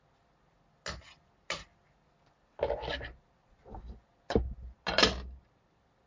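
A string of separate kitchenware knocks and clatters on a frying pan, ending with the loudest two as a glass pan lid is set down and settles on the pan.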